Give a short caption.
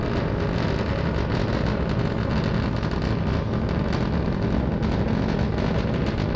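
Steady, crackling roar of a Starship prototype's three Raptor engines firing during ascent.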